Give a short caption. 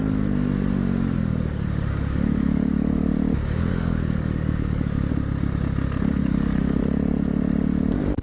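Motorcycle engine heard from on board while riding. Its note holds steady.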